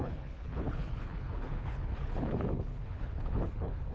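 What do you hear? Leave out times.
Wind rushing over the microphone of a camera on a moving fat bike, with a steady low rumble and irregular knocks and rattles of the bike running over the trail.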